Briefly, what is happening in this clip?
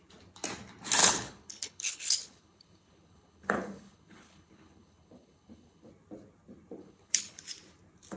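Scissors cutting medium-weight silk.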